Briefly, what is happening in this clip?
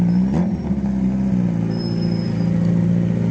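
Kawasaki Z900 inline-four with an SC-Project aftermarket exhaust, running steadily.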